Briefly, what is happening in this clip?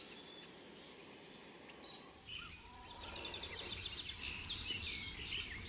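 Chipping sparrow.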